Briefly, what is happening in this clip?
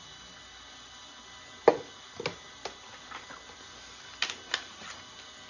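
Handling noise from a DTF transfer film sheet and a plastic tub: a few sharp knocks and taps.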